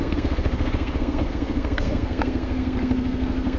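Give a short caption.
Motorcycle engine running as the bike rides along.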